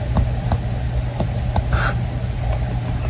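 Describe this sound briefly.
Apple Pencil's plastic tip tapping and stroking on the iPad Pro's glass screen while sketching: many light, irregular ticks over a steady low hum.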